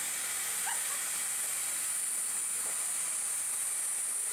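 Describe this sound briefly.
Polish 'Slask' class 0-8-0T steam tank engine hissing steadily as it runs round its train.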